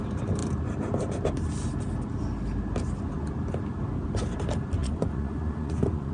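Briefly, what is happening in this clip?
Hands handling a clear plastic sheet and paper stickers: scattered light clicks and taps with short rustles and crinkles of plastic film and paper, over a steady low background hum.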